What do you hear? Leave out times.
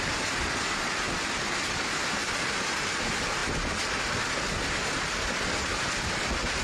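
Cyclone storm: heavy rain and strong gusting wind in a steady, loud roar, the gusts buffeting the microphone with a low rumble.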